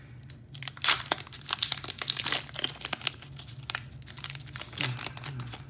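Foil booster-pack wrapper of Pokémon trading cards being torn open and crinkled in the hands: a dense run of sharp crackles, loudest about a second in, easing off near the end as the cards come out.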